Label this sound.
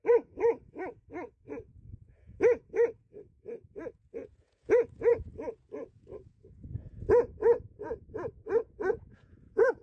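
dog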